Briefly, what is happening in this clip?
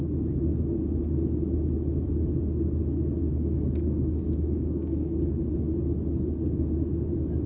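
Steady low rumble of a Boeing 737-800 in flight, its CFM56-7B jet engines and the rushing air heard through the cabin from a window seat by the wing. A few faint clicks sound over it.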